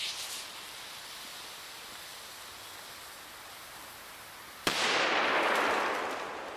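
A firecracker explodes about four and a half seconds in with a single sharp bang, the report trailing off over about two seconds. Before it there is only a steady low hiss.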